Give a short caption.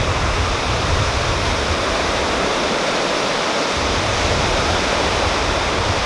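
Small sea waves breaking and washing onto a beach: a steady hiss of surf.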